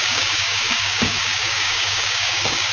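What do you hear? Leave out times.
Peeled shrimp sizzling steadily as they fry in oil in a stainless steel pan, with scattered light clicks of a utensil stirring them.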